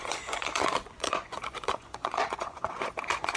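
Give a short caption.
Stiff plastic blister packaging of a fishing lure being crinkled and torn open by hand: a run of irregular crackles and cracks.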